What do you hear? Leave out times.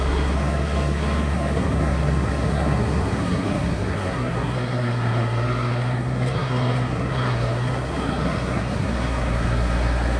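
Diesel engine of a model 1880 farm tractor running steadily under load while pulling a disc harrow across a slope.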